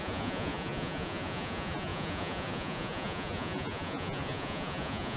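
Indoor water-curtain waterfall: a sheet of water falling close by, a loud, steady rushing hiss.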